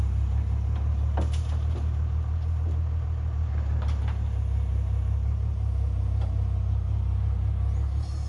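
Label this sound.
excavator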